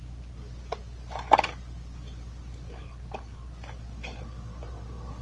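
Scattered light clicks and taps from handling a two-blade pocket knife and a small cardboard gift box, with one sharper click about one and a half seconds in.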